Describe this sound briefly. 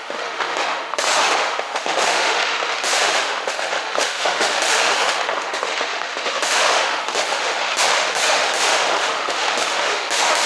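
Fireworks and firecrackers going off in a dense, continuous barrage of bangs and crackling.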